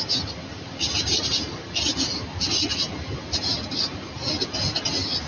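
Paintbrush stroking oil paint onto a canvas: faint, short, scratchy strokes, roughly one a second.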